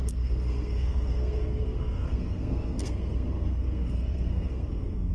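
Car driving slowly, heard from inside the cabin: steady low engine and road rumble, with two brief clicks, one about half a second in and one past the middle.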